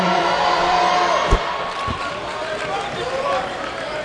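Arena crowd murmur with a long drawn-out call from a fan, then a sharp thud about one and a half seconds in and a softer one half a second later: a basketball coming down on the hardwood floor after a made free throw.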